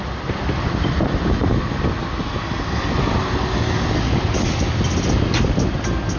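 Steady low rumble of the Nissan 370Z's 3.7-litre V6 idling. About four seconds in, sharp, evenly spaced ticks join it.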